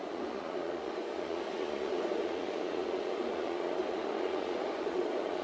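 A sea-storm soundscape: a steady, rushing roar with no separate strikes or voices, swelling slightly about two seconds in.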